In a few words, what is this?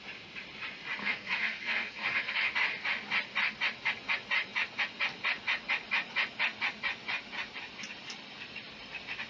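model train sound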